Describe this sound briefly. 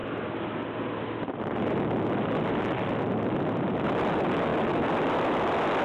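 Engine drone and wind rush of an X-Air microlight in flight, heard from the cockpit as a steady, dense noise.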